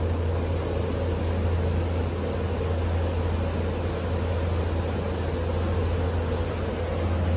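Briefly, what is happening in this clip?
Boat running steadily under power: a deep, even engine drone with a steady hum above it, mixed with the rushing of the churning wake and wind.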